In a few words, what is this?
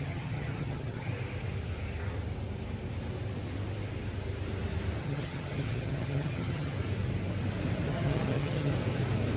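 train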